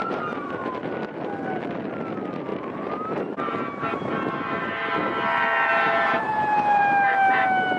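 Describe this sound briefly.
Emergency sirens on responding fire apparatus wailing, several at once, their pitches rising and falling and overlapping, over passing traffic.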